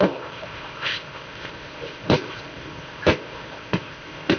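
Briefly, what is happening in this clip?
Machete chopping a banana trunk into pieces on a concrete slab.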